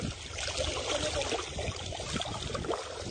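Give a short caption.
Wind buffeting the microphone: a loud, continuous rumble that swells and falls irregularly in gusts.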